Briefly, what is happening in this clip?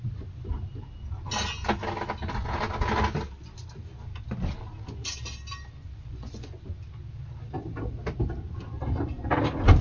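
Scattered clinks and knocks of small hard objects over a steady low rumble.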